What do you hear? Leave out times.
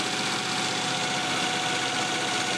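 Electric motors spinning a belt-driven intake roller of green compliant wheels at top speed, a steady whine made of several steady tones.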